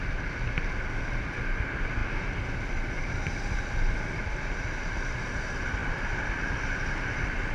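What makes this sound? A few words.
wind noise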